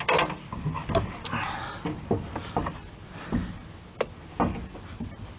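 Scattered clicks and knocks of a chainsaw's bar and chain being handled on a plank truck bed while the freshly filed chain is checked for tension.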